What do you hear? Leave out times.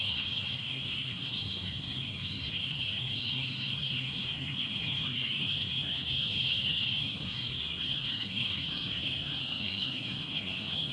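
A dense chorus of frogs calling, a steady high-pitched trilling, over a low steady hum.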